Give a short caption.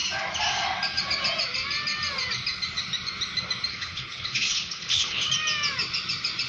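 A cat meowing softly a few times, each a short call that rises and falls, over birds chirping and insects trilling in the background.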